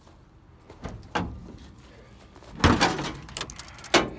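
The fire-damaged steel hood of a burned-out car being opened: several metal clunks and knocks, the loudest a clang with a ringing scrape about three seconds in, and another sharp knock just after four seconds.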